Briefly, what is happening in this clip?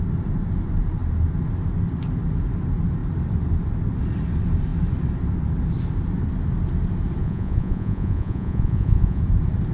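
Steady low rumble of road and engine noise inside a car cruising along a paved road.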